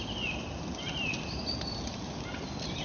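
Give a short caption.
Small birds chirping and calling in a dawn chorus.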